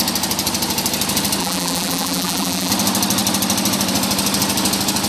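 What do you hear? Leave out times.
Diesel generator engine being started with a hand crank.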